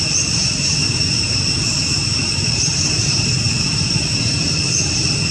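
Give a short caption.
Steady high-pitched drone of insects in the forest.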